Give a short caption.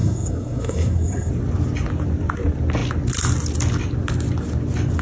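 Sun conure cracking and husking sunflower seeds in its beak, with many small crunches and clicks.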